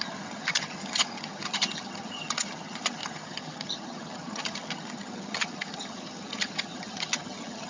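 Plastic Rubik's Cube being twisted quickly by hand: irregular clicks and clacks as the layers turn, with a dozen or so louder snaps, over a faint steady low hum.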